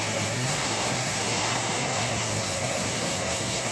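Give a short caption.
1970 Chevrolet pickup's engine idling steadily.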